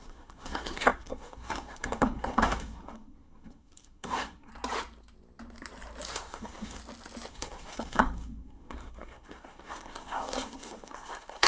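Foil trading-card pack wrappers being torn open and crinkled by hand, with irregular crackles and rustles.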